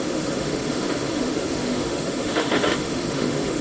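Gas torch flame hissing steadily while heating aluminium for brazing with aluminium brazing rod, with three quick light taps about two and a half seconds in.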